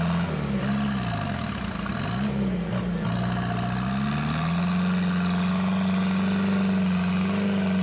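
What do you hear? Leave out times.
Off-road 4x4 race vehicle's engine running hard under load, its pitch rising and falling as the throttle is worked.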